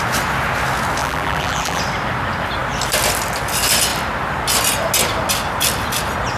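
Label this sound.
broom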